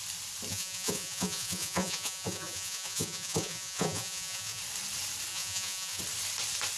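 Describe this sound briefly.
Grated beetroot and cherry tomatoes sizzling steadily in a hot frying pan as they are sautéed for beetroot tibs.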